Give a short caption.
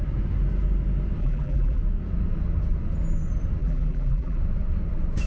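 Steady low rumble of a city bus running, heard from inside the cabin.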